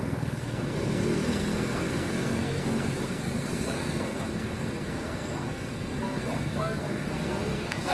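Steady street background: a low hum of traffic with indistinct voices murmuring, and no drumming.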